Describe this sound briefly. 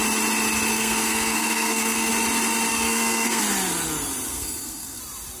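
Philips blender motor base, running again on newly fitted carbon brushes, spinning steadily with no jar on while its safety interlock switch is held down by hand.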